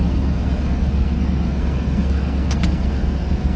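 Car engine idling steadily, heard from inside the cabin as a low even hum, with a couple of faint clicks about three seconds in.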